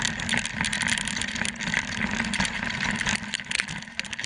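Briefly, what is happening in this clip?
Mountain bike riding over a rocky dirt trail: steady tyre noise on gravel with many small rattles and clicks from the bike, picked up by a GoPro camera worn by the rider.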